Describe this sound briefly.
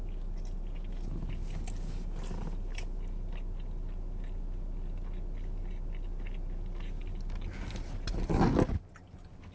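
A man biting into and chewing a bacon quarter pounder with cheese, with small wet chewing clicks over a steady low hum.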